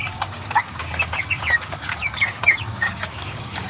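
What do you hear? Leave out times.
A flock of 45-day-old broiler chickens peeping and clucking, with many short high chirps overlapping. A few sharp taps come through over a steady low hum.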